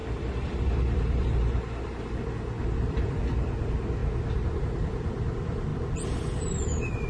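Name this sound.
dump truck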